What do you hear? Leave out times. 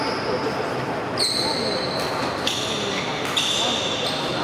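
Badminton rally in a large hall: court shoes squeaking in short, high squeals on the mat as the players move, with sharp racket strikes on the shuttlecock.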